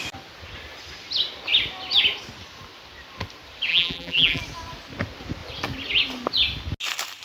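A bird calling in short, high chirps that fall in pitch, mostly in pairs, repeating every couple of seconds, over the scuff of footsteps on a rocky trail.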